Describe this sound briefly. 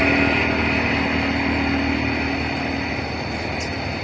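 Motor vehicle engine running, with a low steady hum.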